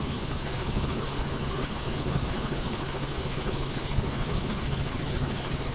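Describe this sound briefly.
Helicopter engine and rotor noise heard inside the cabin in flight: a loud, steady drone with a constant low hum under it.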